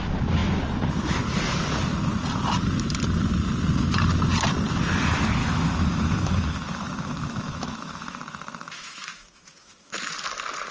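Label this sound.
food pouch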